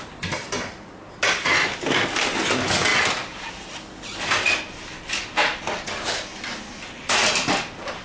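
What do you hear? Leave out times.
Irregular clicks, knocks and rattles of hard plastic as the covers and parts of an HP LaserJet P3005 laser printer are handled and fitted, in clusters with short pauses between them.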